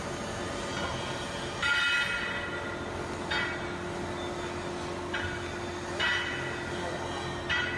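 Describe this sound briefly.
CNC oscillating knife cutting machine running with a steady hum. It gives five sudden high-pitched squeals, each fading quickly.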